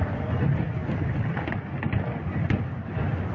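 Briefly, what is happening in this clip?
Aerial fireworks display bursting: rapid, irregular sharp bangs over a continuous low rumble of overlapping explosions.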